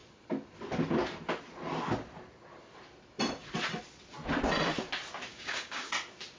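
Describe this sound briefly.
Irregular knocks and clunks of objects being handled in a kitchen, a dozen or so scattered through the stretch with quiet gaps between them.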